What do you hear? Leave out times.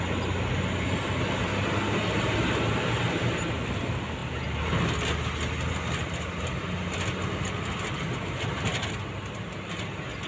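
Vehicle engine and tyre noise heard from inside the cabin while driving, steady throughout.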